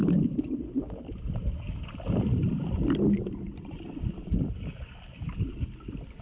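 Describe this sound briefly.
Underwater sound picked up by a GoPro camera in its waterproof housing during a snorkel dive: muffled, irregular low rumbling and gurgling of water and air bubbles, with scattered small clicks.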